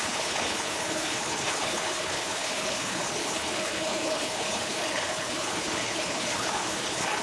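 Pilot-scale fourdrinier paper machine running at its dryer section: a loud, even mechanical hiss and hum with a steady mid-pitched whine.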